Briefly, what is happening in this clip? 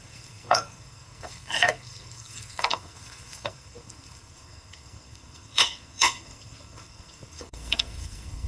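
Scattered metal clicks and clinks of tools and parts being handled on a small air-cooled engine, a few of them sharp knocks.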